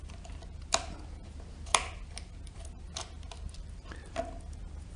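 A handful of sharp, light clicks roughly a second apart as the screws are worked out of a small plastic rotary tool's housing and the parts are handled.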